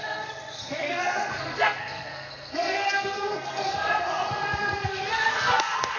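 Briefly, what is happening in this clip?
A basketball bouncing repeatedly on a hard court floor during play, with players' voices calling out over it.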